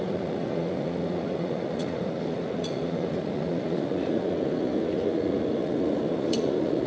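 Steady rushing noise of forge-shop machinery running, with a few light metallic clinks from the tongs holding the hot blade on the anvil.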